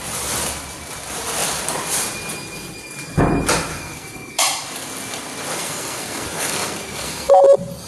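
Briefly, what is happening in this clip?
Rustling movement and handling noise from a handheld camera carried through an empty, echoey house.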